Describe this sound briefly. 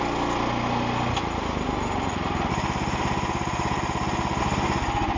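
Portable band sawmill's gas engine running under load as the band blade saws a board off a squared log.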